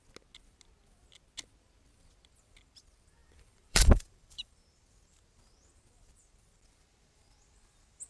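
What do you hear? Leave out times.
Brazilian tanager striking the trail camera's housing as it fights its own reflection.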